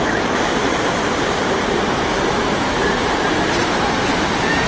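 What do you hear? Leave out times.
Steady wash of Pacific surf breaking on a sandy beach.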